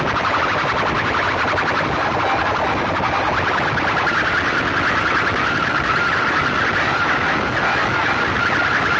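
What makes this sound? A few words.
horn loudspeaker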